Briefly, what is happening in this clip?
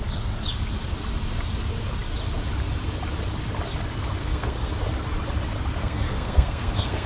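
Tour boat underway on a river: its motor runs with a steady low rumble while water rushes along the hull.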